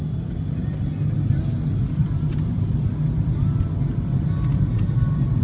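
Car running heard from inside the cabin: a low engine and road rumble that grows steadily louder as the taxi pulls away from a stop and picks up speed.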